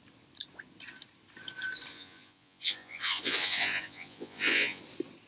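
Close-up chewing of crunchy veggie straws: scattered small crackles, then a loud run of crunching about three and a half seconds in and a shorter burst a second later.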